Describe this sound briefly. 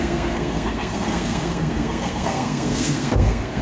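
Footsteps and handheld-camera handling noise as someone walks across a debris-strewn floor, over a steady low rumble.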